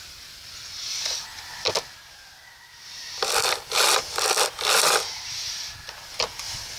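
Hands handling a Greenworks 40 V cordless chainsaw that is not running: a sharp click, then four short rasping scrapes in quick succession, then another sharp click.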